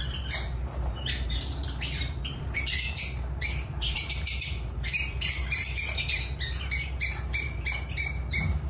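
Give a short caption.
Lovebirds (Agapornis) calling: a constant stream of short, high-pitched calls in quick succession, with several busier stretches of calling, over a steady low hum.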